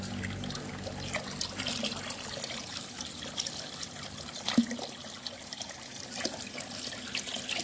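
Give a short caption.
Water pouring and trickling into a small fish pond or tank, with churning bubbles.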